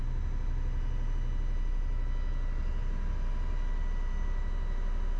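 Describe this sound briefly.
A boat's engine running steadily while underway, heard from inside the wheelhouse as a loud, even rumble with a steady hum over it.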